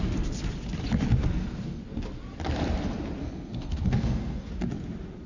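Repeated heavy thuds of bodies landing on a tatami mat as partners are thrown with kotegaeshi (wrist-turn throws), mixed with the swish and rustle of gi and hakama.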